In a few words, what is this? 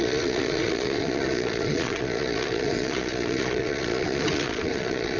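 water jet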